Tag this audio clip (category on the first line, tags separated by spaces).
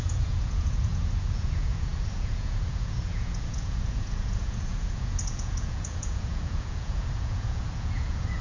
Soundscapes > Nature
raspberry-pi nature soundscape field-recording phenological-recording meadow alice-holt-forest natural-soundscape